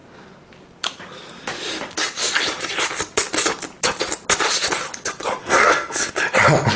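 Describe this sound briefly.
Close-miked eating sounds: a paper-wrapped mozzarella burger being pulled apart and eaten, with wrapper crinkling and chewing.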